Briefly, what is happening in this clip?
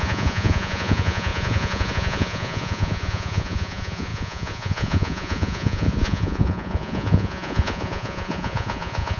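Single-cylinder diesel engine of a Hinota 155 DI two-wheel walking tractor running steadily with a rapid, even chug. It is working under load, pulling a disc plow through dry soil.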